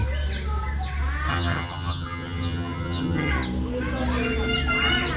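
Birds chirping and singing: a short high chirp repeats about twice a second while other calls warble, over a steady low hum.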